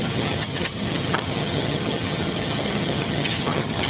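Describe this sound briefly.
Steel cargo tie-down chain being handled and fitted to a chain tensioner on the aircraft's metal floor, with scattered clinks.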